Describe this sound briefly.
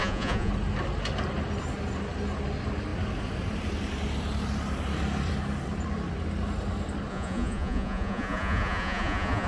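Diesel engines of a crawler bulldozer and a CAT 312C excavator running as they push and dig soil, a steady drone.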